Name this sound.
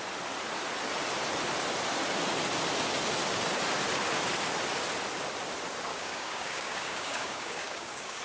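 ocean waves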